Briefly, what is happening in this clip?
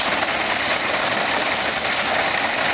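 Vintage tractor running steadily while pulling a reaper-binder through a standing grain crop, with the continuous clatter of the binder's cutter bar and mechanism.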